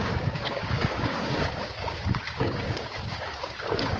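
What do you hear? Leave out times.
Repeated splashing and sloshing of water as a man wading waist-deep beats and pushes the surface with his hands and arms, driving fish toward a stretched net.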